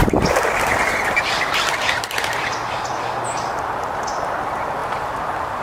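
A dull thump right at the start, then a steady outdoor hiss with a few short, high chirps from small songbirds feeding.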